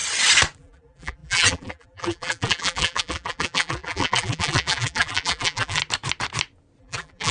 Metal Tool Clamp Sliding
Operating a sliding metal clamp.
slide, clamp, tools, industrial, mechanical, metal, tool, clamps, slides